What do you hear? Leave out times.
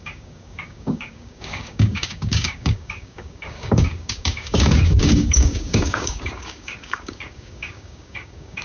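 Footsteps and a dog's paws clattering unevenly across the floors as the dog is herded back to the kitchen, with bumps of movement close to the microphone.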